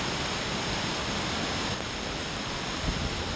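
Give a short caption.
Steady rushing noise of a river in typhoon flood, turbulent brown floodwater mixed with heavy rain.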